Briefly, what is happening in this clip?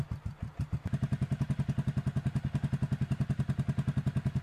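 Motorcycle engine running at a steady speed with an even, rapid exhaust beat.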